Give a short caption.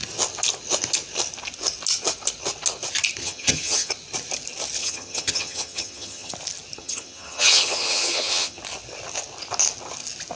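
Close-miked chewing of hand-eaten rice and chicken curry: an irregular stream of wet mouth clicks and smacks, with crunchy bites of raw onion.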